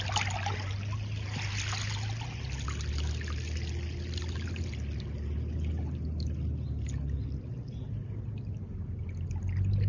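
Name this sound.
waves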